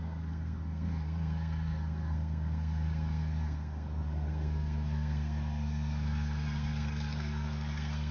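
Scania 124 truck's straight-piped six-cylinder diesel heard from inside the cab, running steadily under way with a deep, even note. It dips briefly about three and a half seconds in, then carries on with a slightly higher tone added.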